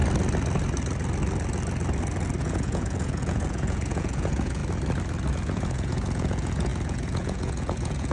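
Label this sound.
tank engine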